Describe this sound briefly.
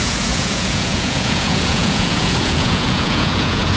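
Small cascading waterfall splashing into a rock pool.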